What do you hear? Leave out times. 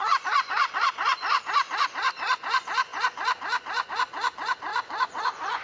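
Herring gull calling: a couple of long notes.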